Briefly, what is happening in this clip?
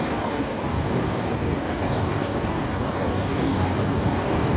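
Running noise heard inside a chopper-controlled Toei 10-000 series subway car travelling through a tunnel: a steady rumble of wheels on rail with clickety-clack over the rail joints.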